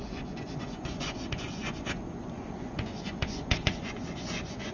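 Chalk writing on a chalkboard: faint, short scratchy strokes, with a few sharper taps of the chalk in the second half.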